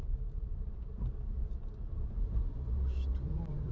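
Car engine and tyre rumble heard from inside the cabin as the car rolls slowly through a tunnel, with a brief hiss about three seconds in.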